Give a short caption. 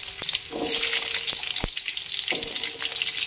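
Whole garlic cloves and shallots sizzling and crackling as they shallow-fry in hot cooking oil in a wok.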